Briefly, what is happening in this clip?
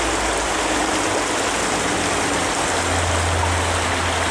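Shallow mountain creek rushing steadily over stones.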